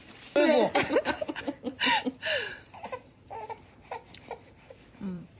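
A newborn baby fussing, with short whiny cries in bursts, loudest about half a second in and some sliding down in pitch.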